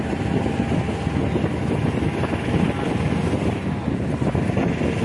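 Engine and road noise of a moving goods vehicle, heard from its open cargo bed, with wind buffeting the microphone; steady and loud throughout.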